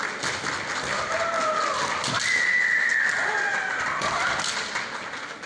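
Female kendo players' kiai shouts, high and wavering, with a sharp crack of bamboo shinai and stamping about two and a half seconds in, followed by one long held shout. Another sharp crack comes at about four seconds.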